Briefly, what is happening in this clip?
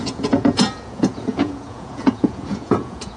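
Hands refitting parts and a cable around a car battery in an engine bay: scattered sharp clicks, taps and clunks of plastic and metal.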